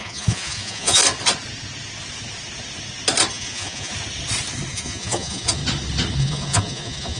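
A soldering torch's hiss cuts off right at the start, then come a few sharp metallic clicks and taps as tweezers and tools are handled on the honeycomb soldering board. The loudest click comes about a second in and another at about three and a half seconds, with fainter ticks later on.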